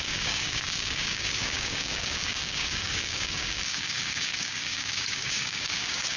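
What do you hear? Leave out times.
Food sizzling steadily in a cast-iron frying pan set on a burning log fire, with sharp crackles now and then.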